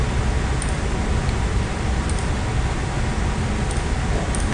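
A handful of faint computer mouse clicks, about five spread out, the sharpest near the end, over steady low room noise.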